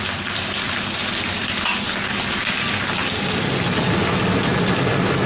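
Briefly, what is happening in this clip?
Onion, capsicum and green chilli pieces sizzling in hot oil in a non-stick frying pan, sautéed only until soft.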